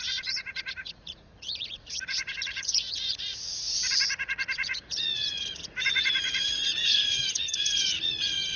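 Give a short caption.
Several winter feeder birds calling at once: pine siskins, black-capped chickadees, a white-breasted nuthatch and a blue jay. The siskins give a run of varied high twitters and wheezy rising and falling calls.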